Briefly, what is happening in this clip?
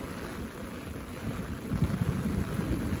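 Heavy rain pouring down.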